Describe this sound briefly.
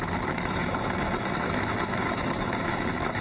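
Polaris RZR side-by-side's engine running steadily under way, with road noise from the tyres on the gravel and dirt track.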